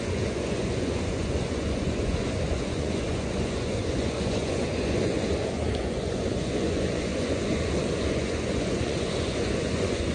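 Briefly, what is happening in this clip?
Steady rush of a shallow, fast river running over stones, with wind rumbling on the microphone.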